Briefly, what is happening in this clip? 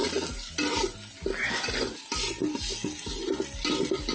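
Long metal spatula scraping and knocking against the side of an aluminium handi as onion masala is stirred, with irregular clinks, over the sizzle of the masala frying in oil.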